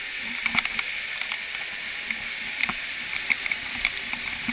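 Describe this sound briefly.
Water from a dam outlet pouring and splashing in a steady rushing hiss, with a few sharp clicks in the first part.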